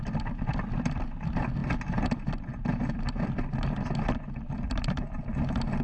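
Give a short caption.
Ultralight trike's rear-mounted pusher engine and two-blade propeller running loud and steady as the trike taxis over grass, with frequent short crackles over the engine note.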